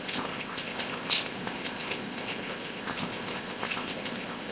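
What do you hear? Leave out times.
A thin stream from a bathtub spout runs steadily into the tub, hissing. Many short, irregular wet clicks and splashes come over it as a cat laps at the falling water.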